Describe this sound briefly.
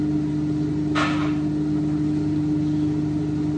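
Steady electrical hum of a kitchen appliance motor running.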